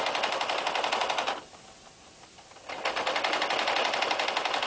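Sewing machine stitching fabric with a rapid, regular ticking of the needle. It runs briefly, stops for about a second, then starts stitching again.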